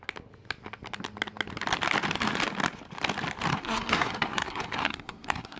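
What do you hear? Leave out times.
Crinkling and crackling of a foil-lined Bingo potato chips packet being handled and turned over in the hands.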